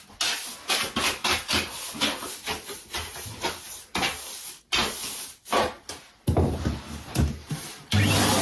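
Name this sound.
brush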